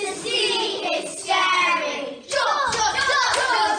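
A group of children singing, with a few hand claps about two and a half seconds in.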